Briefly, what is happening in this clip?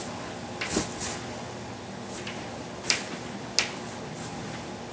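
Cardboard box rustling and scraping, with about four sharp light taps, as a kitten under the box bats out at a wand toy.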